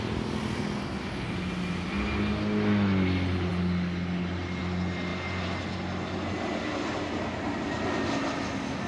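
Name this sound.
jet airliner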